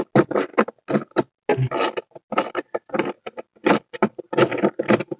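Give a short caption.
Hand ratchet backing out a dashboard bolt.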